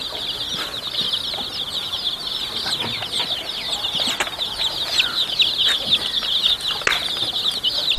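A flock of baby chicks peeping continuously, many high chirps overlapping without a break. Two sharp clicks near the end, a second or so apart, stand out above the peeping.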